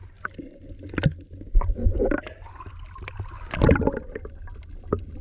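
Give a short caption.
Water gurgling and sloshing, heard muffled with the microphone underwater, with scattered clicks and knocks.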